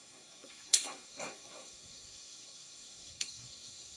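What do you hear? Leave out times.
A few sharp metallic clicks from a Lyman Ideal Sharps-style falling-block rifle being readied to fire.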